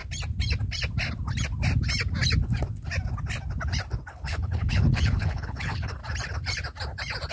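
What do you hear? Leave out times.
Chukar partridges calling.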